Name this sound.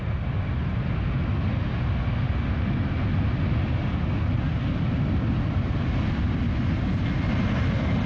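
jet airliner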